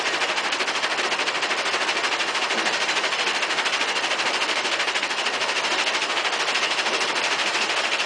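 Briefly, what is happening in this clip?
Vibrating screening plant sorting crushed asphalt: chunks of asphalt rattling and clattering on the shaking steel wire-mesh screen deck in a loud, continuous, dense rattle.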